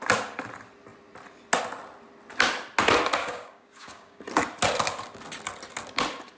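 Skateboard deck and wheels hitting a concrete floor in a series of sharp clacks and slaps, each with a short fading rattle: kickflip attempts, the board flipping and landing.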